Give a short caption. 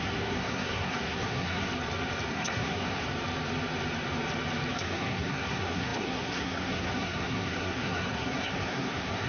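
Miso being stirred into a pot of simmering miso soup with a metal spoon, chopsticks and a ladle.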